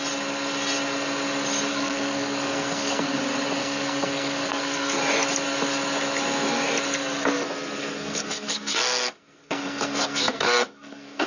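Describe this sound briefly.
Cordless impact driver driving screws into pine frame joints.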